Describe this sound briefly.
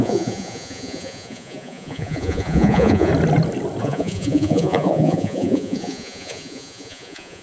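Scuba diver's exhaled bubbles from the regulator, heard underwater.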